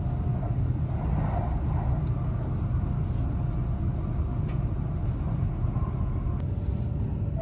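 Kintetsu ACE limited express train running, heard from inside the passenger cabin: a steady low rumble with a few faint clicks from the track.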